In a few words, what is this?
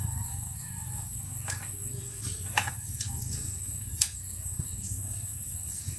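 marble gun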